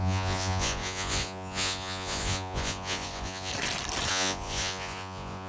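Thin plastic parts bag crinkling and rustling in quick irregular crackles as it is handled and opened. The crackling dies away about four and a half seconds in.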